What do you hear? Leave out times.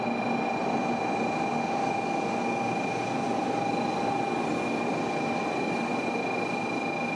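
N700-series Shinkansen train running in along the platform and slowing, a continuous rush of wheel and air noise.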